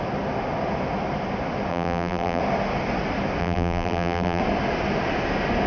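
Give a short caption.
W7 series Shinkansen train pulling into a station platform and slowing.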